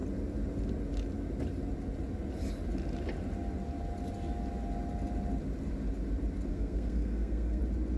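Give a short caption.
A car driving along a road: a steady low rumble of engine and tyres, with the engine note rising and falling gently as the speed changes. A few faint clicks are heard.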